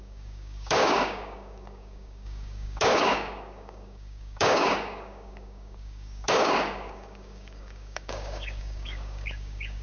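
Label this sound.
pistol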